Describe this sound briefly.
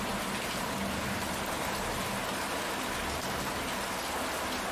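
Heavy rain falling steadily on a roof and trees.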